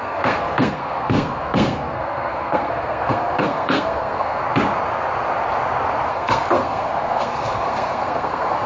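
A small plastic-faced mallet tapping pins and handle scales together on a knife, about eleven sharp, irregular knocks that end with a close pair, over a steady background hiss.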